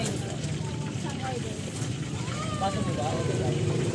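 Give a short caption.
Street ambience: indistinct voices of people talking over a steady low rumble of traffic.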